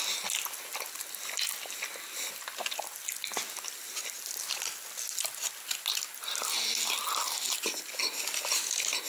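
A person chewing and biting into a crusty baked casserole, with small crunches and wet mouth clicks, while pieces of the crust are broken off by hand.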